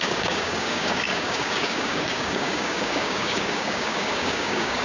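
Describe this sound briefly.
Shallow stream running over rocks, a steady rushing wash of water.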